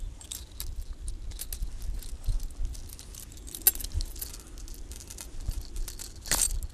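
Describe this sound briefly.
Light metallic clicking and jingling of a spinner lure's blade and hook being handled while it is worked free of a small pike, over a low handling rumble.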